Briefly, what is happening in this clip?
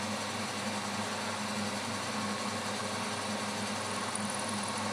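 Milling machine spindle running steadily while a counterbore is fed down into an aluminium pulley, cutting a 20 mm deep counterbore.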